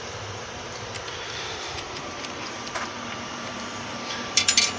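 A single sharp snip of bonsai pruning cutters taking off an elm shoot, right at the start, over steady background hiss. Near the end comes a quick cluster of louder clicks.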